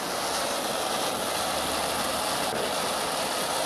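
Ground fountain firework spraying sparks with a steady, loud hiss.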